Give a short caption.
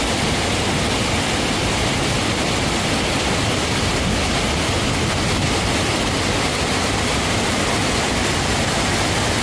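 Steall Waterfall's tall cascade over stepped rock, a steady, full rush of falling water.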